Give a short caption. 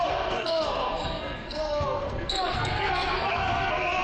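Basketball game sound in a large gymnasium: players', coaches' and spectators' voices calling out and echoing in the hall, with a basketball bouncing on the hardwood court.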